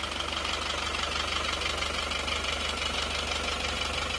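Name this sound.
diesel engine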